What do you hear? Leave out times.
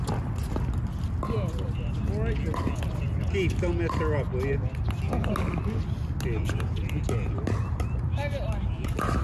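Pickleball paddles hitting the ball: sharp pocks at irregular intervals, from this court and the courts around it, over background voices.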